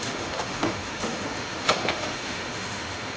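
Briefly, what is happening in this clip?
Screwdriver working the screws of a split air conditioner indoor unit's wiring terminal block: a few irregular light clicks and scrapes of metal on the screws, over a steady background hiss.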